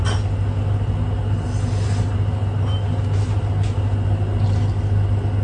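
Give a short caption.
Pot of noodle broth heating on a lit gas burner, coming up to the boil.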